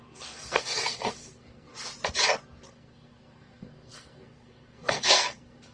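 Kitchen knife cutting cucumber: three short bursts of cutting, about a second in, around two seconds in and a little after five seconds, with one sharp knock of the blade about two seconds in.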